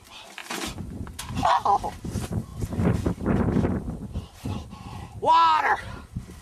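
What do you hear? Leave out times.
A man's wordless cries, high and sliding down and up in pitch.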